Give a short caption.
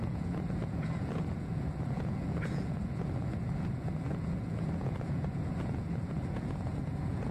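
Steady cabin noise of a Boeing 767-300ER climbing out after takeoff: the low, even drone of its two General Electric CF6-80C2B6 turbofans mixed with the rush of air over the fuselage, heard from a window seat over the wing.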